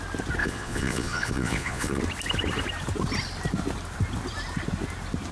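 Hoofbeats of a ridden horse on grass: faint, irregular dull thuds.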